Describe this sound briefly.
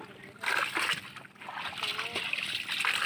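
Sea water splashing and sloshing against a fishing boat's hull and bamboo outriggers, in irregular bursts.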